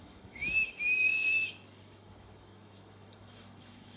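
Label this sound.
whistle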